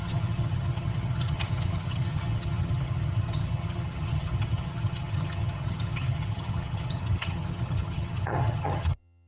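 Gram-flour-battered chilli rings deep-frying in hot oil in a kadai: a steady sizzle with scattered small pops and crackles over a low hum. A couple of louder knocks come near the end, then the sound cuts off suddenly.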